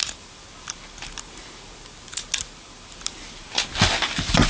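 Scattered light clicks of long fingernails against a stylus pen, then near the end a louder spell of rustling and a few soft knocks as the cardboard box and its foam insert are handled.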